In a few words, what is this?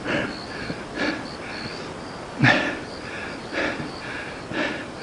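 breathing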